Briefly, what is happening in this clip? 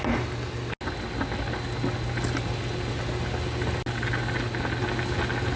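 Broth at a rolling boil in a saucepan, bubbling steadily over a constant low hum.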